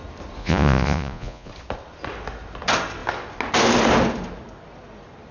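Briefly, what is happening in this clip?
Doors banging shut and other dull thuds: about seven separate impacts with quiet gaps between them.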